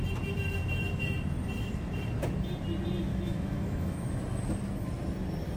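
Steady rumble of road traffic, heavy vehicles such as trucks and buses running, with faint high tones coming and going and one sharp click about two and a half seconds in.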